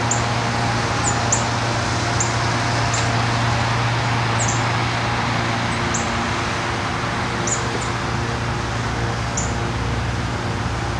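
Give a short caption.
Small songbirds giving short, high chip notes, scattered and irregular, over a steady background hiss and low hum.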